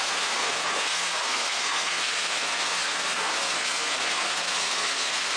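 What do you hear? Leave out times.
Belt-driven plastic shredder running and chopping scrap plastic fed into its hopper: a steady, loud rattling hiss of many small ticks from the plastic pieces, with a faint steady motor hum underneath.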